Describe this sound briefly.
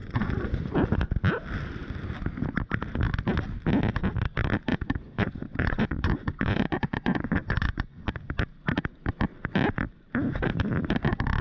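Wind buffeting an action camera's microphone, mixed with water splashing around feet wading beside a kayak in a shallow, rocky river. It goes in irregular gusts.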